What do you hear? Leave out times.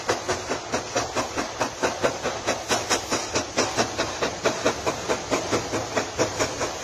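Steam locomotive coming closer, its exhaust chuffing in rapid, even beats that grow steadily louder.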